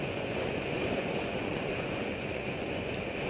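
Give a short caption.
Wind rushing over a helmet camera's microphone on a bicycle moving at speed, mixed with road noise.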